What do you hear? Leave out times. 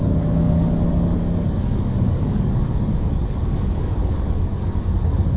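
Interior sound of a 2004 Bentley Arnage T's twin-turbo 6.75-litre V8 pulling the car along.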